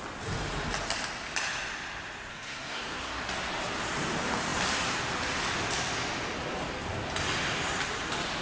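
Ice hockey play: skate blades scraping the ice in swelling hisses, with a few sharp clacks of sticks and puck about half a second in.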